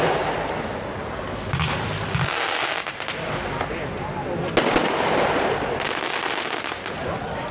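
A 32-shot consumer fireworks cake firing off. Sharp bangs come about two seconds in, one followed by a brief hiss, then two loud cracks close together about five seconds in. A run of rapid crackling follows about six seconds in.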